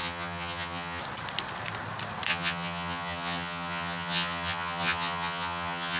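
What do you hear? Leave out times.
Northwestern crow pecking at and cracking sunflower seeds on the ground.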